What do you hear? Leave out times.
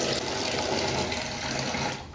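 Water from a wall tap running into a plastic bucket.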